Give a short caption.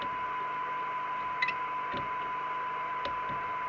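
Team Lancaster CB radio receiving a tone-modulated signal from a signal generator: a steady test tone over receiver hiss from its speaker, heard while its receiver IF transformers are being peaked.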